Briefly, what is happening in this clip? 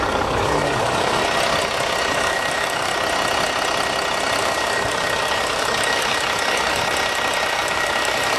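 Diesel engine of a 2008 Mack Pinnacle (CXU613) day-cab truck running steadily; the sound turns brighter.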